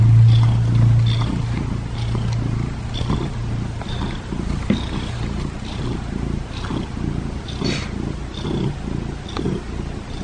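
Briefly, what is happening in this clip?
Domestic cat purring close up.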